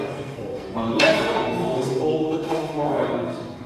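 Speech: a man talking in a large hall.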